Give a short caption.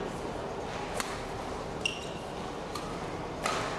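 Badminton rally: sharp racket hits on the shuttlecock, about six of them and the last the loudest, and a short high shoe squeak on the court floor, over a steady murmur from a large crowd in a hall.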